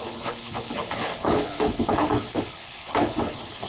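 Minced garlic and chili frying in hot oil in a nonstick pan, a steady sizzle, stirred with chopsticks that click and scrape against the pan several times from about one and a half seconds in.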